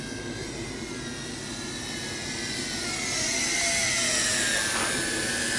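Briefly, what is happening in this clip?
Tarantula X6 hexacopter's motors and propellers whining as the drone flies about. The pitch slides down and back up as it swings past.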